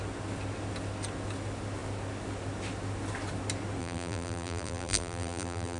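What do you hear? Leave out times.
Steady low machine hum with a few faint, light clicks of small screws being handled and fitted to fix the magnet to the magnet gripper inside the instrument.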